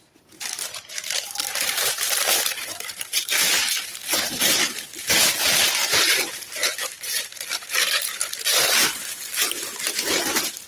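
Thin plastic packaging bag being crumpled and folded by hand, crinkling in irregular bursts. It starts about half a second in and stops shortly before the end.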